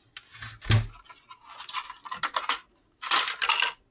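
Hard plastic clicks and knocks from a Ryobi P117 charger's housing being handled on a bench as its top shell is pulled off the base: a single knock about a second in, then a quick cluster of clicks and a louder rattling burst near the end.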